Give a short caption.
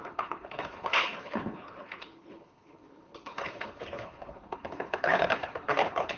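Irregular small clicks and rattles of crocodile-clip test leads being handled and clipped onto an electric shower's micro switch terminals, with light knocks on the plastic casing.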